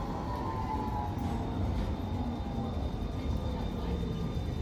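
Tram pulling into a stop, its motors whining slowly downward in pitch as it brakes over a low rumble of wheels on the rails; the whine fades out about halfway through.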